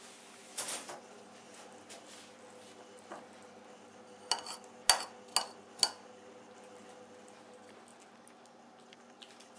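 A white china saucer clinks against a wooden table while a cat eats melon from it: a soft rustle about a second in, then four sharp, ringing clinks about half a second apart, midway through.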